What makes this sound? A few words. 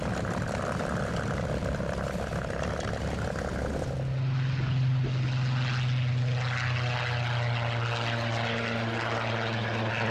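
aircraft engine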